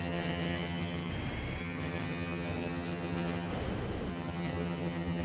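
Boeing 747 jet engines at takeoff power: a steady loud rushing noise with a high whine that rises in pitch, then starts to fall near the end as the jet goes past.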